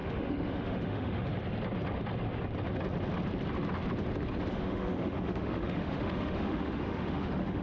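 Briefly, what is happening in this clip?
Wooden roller coaster train, a Great Coasters International train, running along the wooden track with a loud, steady rumble.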